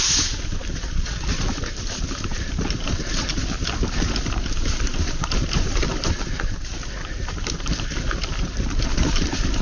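Grasshoppers stridulating, hind legs rubbing to make scattered dry chip-chip ticks, over a low rumble. A brief loud hiss comes about half a second in.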